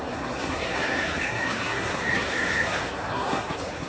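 Horse whinnying: one long, wavering high call lasting about two and a half seconds, over a steady background of crowd voices and street noise.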